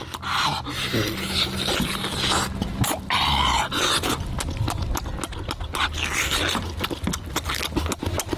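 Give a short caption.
Close-up eating sounds: a person biting and chewing roast duck with his lips smacking, making many rapid irregular clicks.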